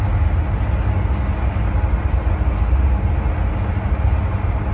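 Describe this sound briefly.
Search-and-rescue helicopter hovering close by: a steady low rotor rumble while a winchman is lowered on its cable.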